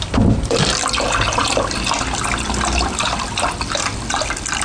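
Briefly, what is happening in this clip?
Kodak D-76 developer powder poured from its packet into a glass bowl of water and stirred in, with liquid swirling and scattered sharp clinks of the stirrer against the glass.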